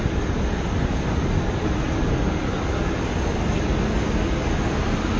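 Steady engine noise on an airport apron: a deep, even rumble from idling apron buses and nearby aircraft, with a faint high whine.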